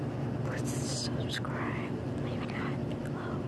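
A person whispering softly in short phrases close to the microphone, over a steady low hum.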